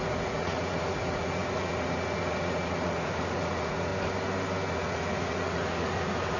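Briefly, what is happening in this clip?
Hoover WindTunnel Twin Chamber upright vacuum cleaner with a Maytag motor, running steadily with a high whine while its hose wand sucks at a tiled floor.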